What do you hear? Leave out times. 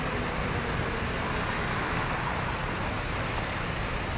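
Steady city-street traffic: cars, a van and buses driving past, a continuous mix of engines and tyres on the road.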